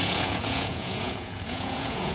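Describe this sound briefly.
Many pickup truck engines revving and racing at once in a demolition derby, their pitch rising and falling over one another. Now and then a sharp bang as the trucks ram each other.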